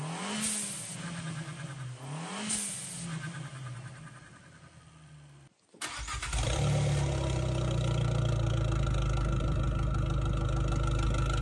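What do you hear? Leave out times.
Stage 3 tuned Abarth 595 turbocharged 1.4-litre four-cylinder being revved through its exhaust in short throttle blips, each a quick rise and fall in pitch.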